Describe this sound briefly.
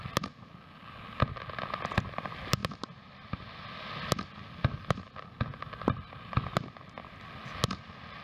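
Aerial fireworks display: a rapid, irregular run of shell bursts and sharp bangs with crackling.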